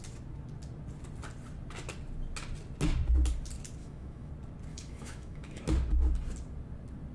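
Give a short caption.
Trading cards and plastic card cases being handled and set down on a table.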